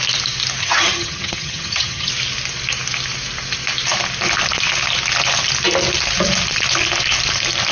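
Dried red chiles, onion, garlic and ginger frying in hot oil in a pan, with a steady crackling sizzle and scattered sharp pops that grow busier about halfway through. Near the end a wooden spoon stirs them in the pan.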